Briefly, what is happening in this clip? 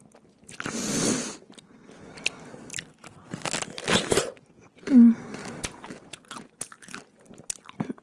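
Fresh pineapple being bitten and chewed with loud, wet lip-smacking right at a clip-on microphone.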